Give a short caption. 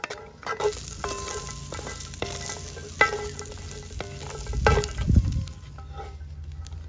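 Wooden spatula scraping and stirring coconut pieces in a cast-iron skillet, in many short strokes, while the coconut sizzles as it fries in oil over a wood fire.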